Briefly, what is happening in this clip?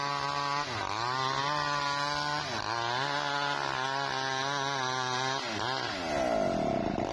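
Maestro mini two-stroke chainsaw running at full throttle, ripping lengthwise through a lamtoro (leucaena) log.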